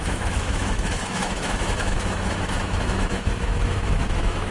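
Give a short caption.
Kubota DC-70 rice combine harvester running steadily under load, its diesel engine and threshing works droning as it cuts and threshes rice.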